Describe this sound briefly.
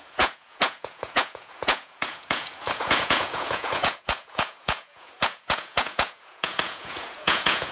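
Rapid pistol fire: strings of shots in quick succession, broken by short pauses.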